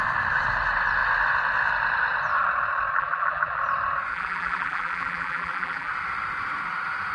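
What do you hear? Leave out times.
Steady whine of small electric motors and gearing in RC construction models: the Kubota U17 mini excavator's track drives and hydraulic pump working as it is driven onto a model flatbed truck.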